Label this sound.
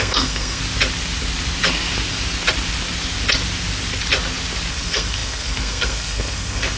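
clock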